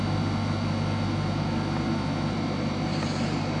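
Room tone: a steady low electrical hum under faint background noise.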